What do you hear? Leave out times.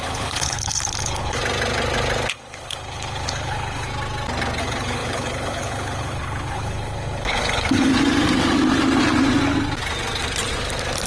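A car engine idling as a tyre rolls slowly over small objects and crushes them, with repeated sharp cracks, pops and squelches as they burst.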